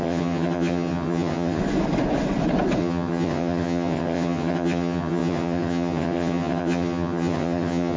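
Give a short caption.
Workshop machinery running with a steady, dense clatter of rapid clicks.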